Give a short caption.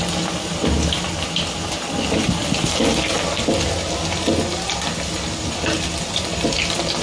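Chirer pitha balls deep-frying in hot oil in a kadai, a steady crackling sizzle as they cook to golden brown.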